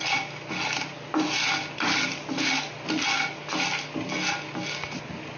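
Wooden spatula stirring whole dry spices (bay leaves, cinnamon, dry ginger, cardamom pods, cloves, peppercorns) as they dry-roast on low flame in a nonstick pan. The strokes scrape and rattle irregularly, with a couple of sharper knocks against the pan.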